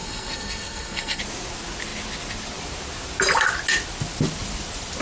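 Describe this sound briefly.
Paintbrush dabbing and scraping faintly on textured watercolor paper.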